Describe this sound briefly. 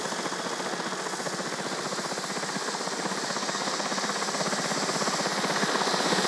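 Radio-controlled scale model Little Bird helicopter in flight: a steady buzzing whir of its motor and rotors.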